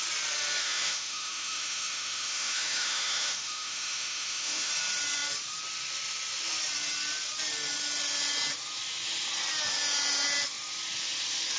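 Angle grinder with a tile-cutting blade running and cutting through PVC pipe. The motor's whine sags and recovers every second or two as the blade bites into the plastic.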